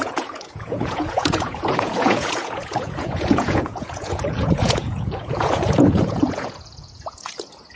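Canoe paddle strokes in lake water: repeated dips and pulls with splashing and dripping. The loudest stroke comes about two-thirds of the way in, after which the sounds grow quieter and sparser.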